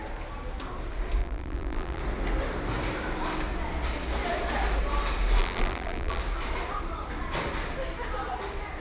Taichung Station, Taiwan - soundwalk
From the station hall through the underground passage to the station platform, Railway construction noise, Station broadcast messages, Zoom H4n+ Soundman OKM II